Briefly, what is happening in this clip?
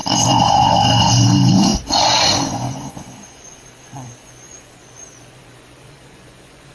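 A person snoring.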